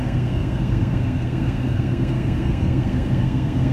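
Airliner cabin noise on approach: a steady drone of engines and rushing air with a constant low hum.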